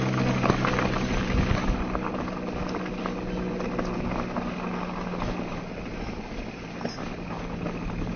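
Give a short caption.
Mountain bike rolling downhill on a rocky dirt trail: tyres crunching over loose gravel and stones, with the bike rattling and knocking over the bumps.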